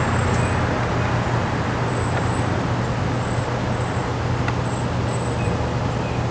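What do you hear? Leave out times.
Steady low hum.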